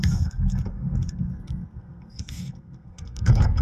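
Low engine and road rumble inside a moving car's cabin, with scattered light clicks and rattles through it.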